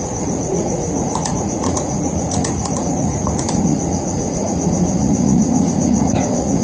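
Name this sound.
mouse click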